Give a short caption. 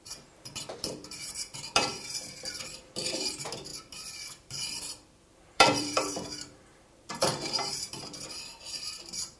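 A spoon stirring soup in a stainless steel pot, scraping and clinking against the pot's sides in irregular strokes.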